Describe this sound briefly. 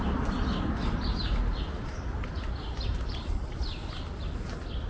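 Outdoor street ambience.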